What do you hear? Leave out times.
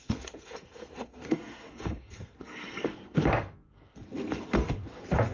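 Cardboard box being handled and opened: a run of irregular scrapes, taps and knocks from the flaps and lid.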